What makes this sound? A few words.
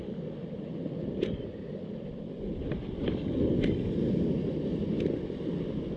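wind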